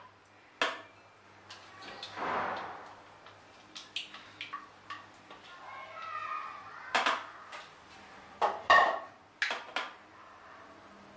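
Plastic bowls knocking and a spatula scraping as thick yogurt is scraped from one plastic bowl into another, then a spoon clacking and stirring in the plastic mixing bowl. Sharp knocks come in two clusters, one near the start and one just past halfway, with a brief scrape about two seconds in.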